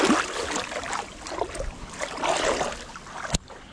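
Shallow river water splashing and sloshing around someone wading, loudest at the start and fading, with one sharp click about three and a half seconds in.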